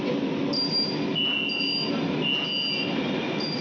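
Metro train carriage heard from inside, with a loud steady rumble of the running train. Over it, a short high beep repeats about once a second, alongside a lower tone that sounds on and off.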